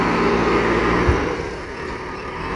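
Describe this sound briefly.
Diesel engine of a JCB backhoe loader working under load.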